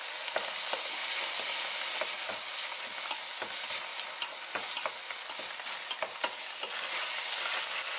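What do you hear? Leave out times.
Beef and seaweed sizzling as they sauté in a stainless steel pot, stirred with a wooden spoon that knocks and scrapes against the pot.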